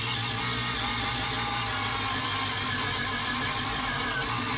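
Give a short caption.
Cordless drill driving a 1 3/4-inch hole saw through a wooden board.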